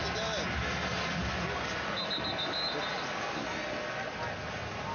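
Crowd noise in a football stadium: a large crowd murmuring with scattered shouts. A short run of high-pitched chirps comes about two seconds in.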